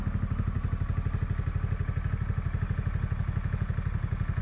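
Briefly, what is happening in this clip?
Harley-Davidson Pan America Special's Revolution Max 1250 V-twin idling steadily through a Screaming Eagle exhaust muffler.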